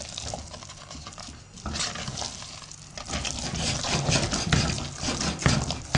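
Wooden spoon stirring and beating a thick, sticky curd paste in a stainless steel pot, wet and irregular, growing louder about three seconds in. The melted curd is turning into an elastic cheese paste.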